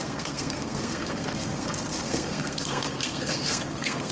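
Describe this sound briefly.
Plastic-gloved hands tearing apart a braised sheep's head: wet tearing and pulling of meat off the bone, with scattered sharp cracks.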